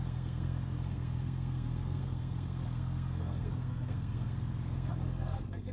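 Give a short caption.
A motorcycle engine grows louder as the bike comes up close, with a couple of short surges.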